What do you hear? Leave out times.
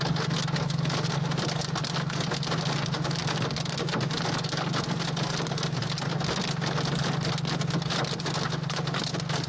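Heavy rain pelting the roof and windshield of a moving vehicle, heard from inside the cabin over a steady low drone of engine and road noise.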